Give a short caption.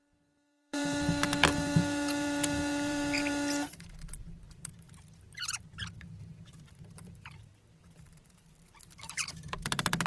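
A new motorcycle roller chain clinking and rattling as it is handled and test-fitted on the sprockets, with scattered metal clicks and a few low thumps.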